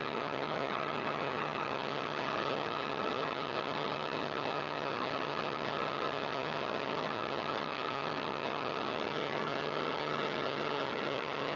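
Tractor engine running steadily while the tractor drives along a road, heard from the driver's seat.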